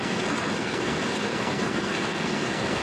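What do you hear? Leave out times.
Loaded coal hopper cars of a long freight train rolling past, a steady rumble and clickety-clack of wheels over the rail, with a few faint, brief squeals of wheel flanges.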